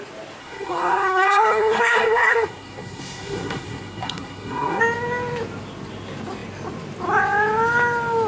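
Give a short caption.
Calico cat in heat yowling: four long, drawn-out calls.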